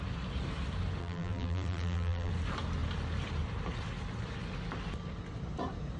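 A wooden spatula stirs chicken pieces in a large aluminium wok, with a few light scrapes over a steady low rumble. About five and a half seconds in, the aluminium lid is set on the wok with a single sharp metallic clank.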